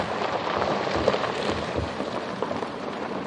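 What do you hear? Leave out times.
Porsche Cayenne Turbo's tyres crunching and crackling over a loose gravel track.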